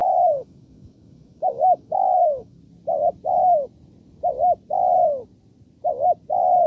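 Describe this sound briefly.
Spotted dove cooing.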